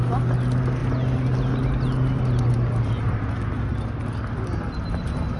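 Outdoor street sound: a nearby vehicle's engine hums steadily through the first half and then fades out, under light footsteps and small clicks on the pavement.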